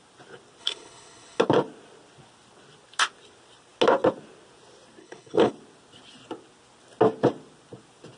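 Plastic spring clamps being handled and snapped onto a plywood gear and drilling jig on a workbench: about five sharp clacks and knocks, several in quick pairs.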